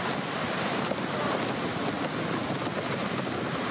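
Ocean waves breaking, a steady rush of surf and whitewater.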